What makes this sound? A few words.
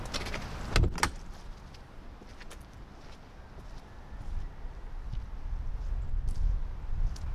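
door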